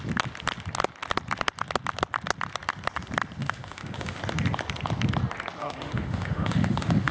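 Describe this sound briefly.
Scattered hand clapping from spectators, mixed with people talking.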